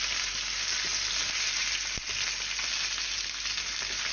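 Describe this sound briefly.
Chicken pieces in olive oil frying in a nonstick pan: a steady sizzle, with a few light clicks of a fork against the pan as the pieces are turned.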